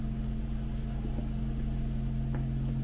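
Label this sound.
hum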